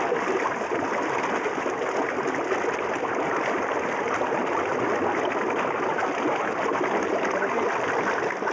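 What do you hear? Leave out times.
Mine tailings slurry rushing steadily down a concrete channel, a continuous watery rush with small splashes throughout.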